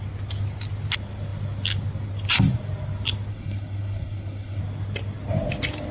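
A handful of sharp, separate plastic clicks and taps as a thin plastic stick is worked through a hollow plastic ping pong ball, the loudest about two and a half seconds in and a small cluster near the end, over a steady low hum.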